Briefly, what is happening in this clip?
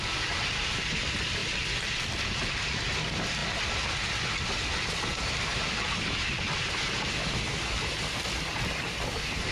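New Holland T7.225 tractor's 6.7-litre six-cylinder diesel working under load, pulling a Lemken five-furrow reversible plough.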